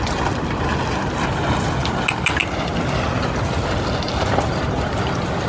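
Steady low rumbling background noise, with three quick sharp clicks a little over one and a half seconds in.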